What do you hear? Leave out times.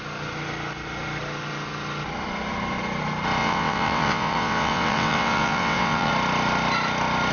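Log splitter's 6.5 PS OHV petrol engine running steadily, driving the hydraulic pump.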